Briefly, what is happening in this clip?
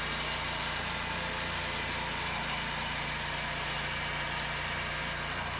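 Ventrac compact tractor engine running steadily under load, with its Tough Cut mower deck spinning as it cuts through tall, overgrown grass and weeds.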